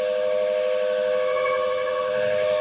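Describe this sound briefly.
Federal Signal Thunderbolt 1000T siren, fitted with a dual-tone chopper, sounding a steady alert as two held tones at once while its horn rotates.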